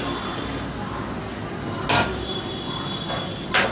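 Cooking noises at a stove: two short, sharp clatter-like noises, about one and a half seconds in and again near the end, over a steady low hiss.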